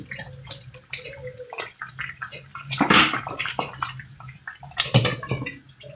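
Wooden spoon stirring thick, bubbling haleem in a nonstick pot: irregular wet squelching and sloshing strokes with a sharper knock about two and a half seconds in. Near the end a glass lid is set down on the pot with a clink.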